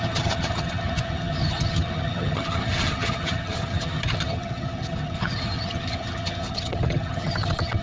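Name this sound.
rubber mallet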